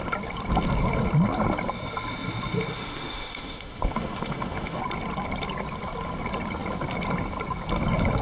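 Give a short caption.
Underwater sound of a scuba dive.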